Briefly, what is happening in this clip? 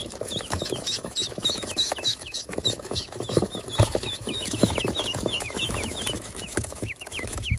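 A box full of ducklings peeping.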